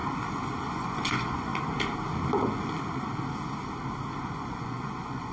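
A few faint, sharp clicks over quiet room noise, four of them about a second and a half to two and a half seconds in: tarot cards being handled and laid down.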